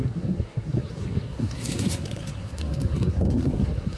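Wind buffeting the microphone outdoors: an uneven low rumble that comes in gusts and grows louder toward the end, with a few faint crackles about halfway.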